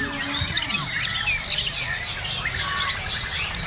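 White-rumped shama singing: a fast, varied run of whistles and chirps with a few sharp high notes. Many other caged songbirds sing over and behind it.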